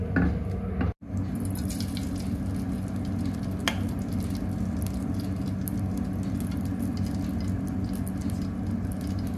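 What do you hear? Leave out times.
Food sizzling in a pan while being stirred with a spoon.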